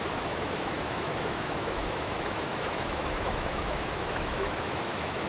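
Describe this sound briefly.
Mountain stream flowing: a steady rush of water.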